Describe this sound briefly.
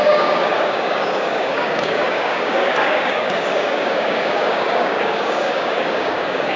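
Boxing crowd shouting and cheering.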